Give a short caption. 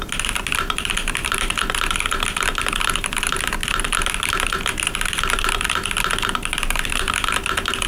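Continuous typing on a GMMK Pro mechanical keyboard with a brass plate, lubed Zykos tactile switches and ePBT PBT keycaps: a dense, steady clatter of keystrokes.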